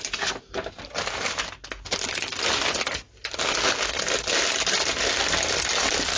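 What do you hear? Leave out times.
Clear plastic bag crinkling as hands handle and open a bag of embroidery floss.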